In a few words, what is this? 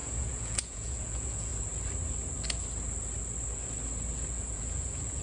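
scissors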